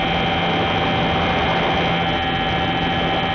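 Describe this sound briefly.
R/C Super Cub model airplane's motor and propeller, heard from a camera mounted on the plane, running steadily in flight. A low hum carries a steady whine above it.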